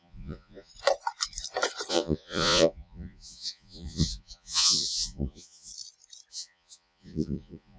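Cardboard watch packaging and a fabric pouch being handled: irregular rustling, scraping and light knocks of card, loudest and most crinkly in the first three seconds and again about five seconds in.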